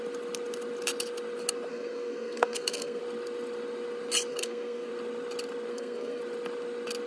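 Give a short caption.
Small handling noises of a model locomotive's metal wheelset being cleaned with a cotton swab.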